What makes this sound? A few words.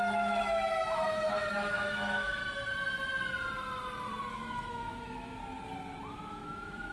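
siren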